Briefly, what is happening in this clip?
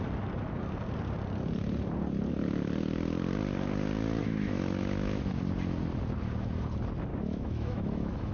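Single-cylinder dirt bike engine running as the bike climbs a dirt trail, its pitch rising and falling with the throttle.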